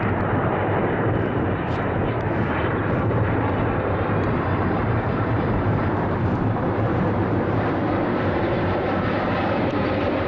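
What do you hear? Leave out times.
Jet engines of a Boeing 767 on final approach passing close, with engine tones sliding down in pitch.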